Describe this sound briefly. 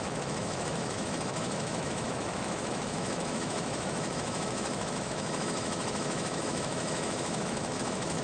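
Bell 206 JetRanger helicopter in flight, heard from the cabin with the doors off: steady rotor and turbine noise with a thin high whine over it.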